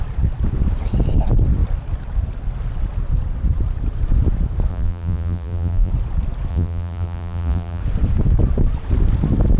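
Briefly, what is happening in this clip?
Strong wind buffeting the microphone in gusts, over small waves lapping at a lake shore.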